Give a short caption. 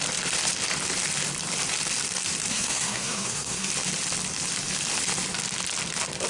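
Thin gift-wrap tissue paper crinkling and rustling as hands fold, lift and smooth the sheets.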